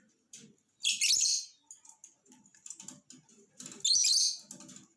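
Fischer's lovebird giving two short, shrill squawks, one about a second in and another about four seconds in.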